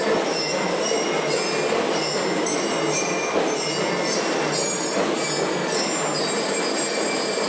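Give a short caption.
A school drum and lyre corps playing loudly: bell lyres ring out high metallic notes over steady drumming.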